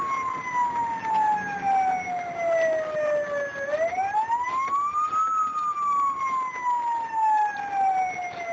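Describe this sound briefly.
Fire engine siren wailing, heard from inside the cab: each cycle rises quickly.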